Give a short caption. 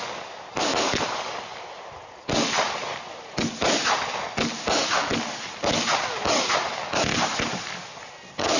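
Consumer multi-shot firework cake firing a string of about a dozen sharp reports at uneven gaps, each trailing off before the next.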